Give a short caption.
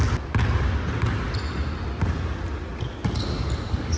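A basketball dribbled on a hardwood gym floor, with repeated bounces, and short high-pitched squeaks of sneakers on the hardwood as players cut and stop.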